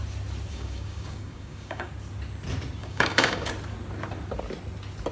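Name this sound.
handling noise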